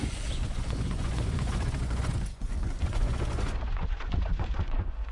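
Downhill mountain bike riding fast down concrete stairs: a heavy rumble with rapid, repeated thuds and clattering as the tyres and suspension hit the step edges.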